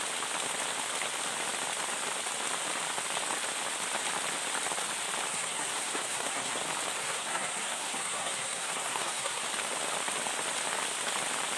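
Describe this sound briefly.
Heavy rain falling steadily in an even, unbroken downpour.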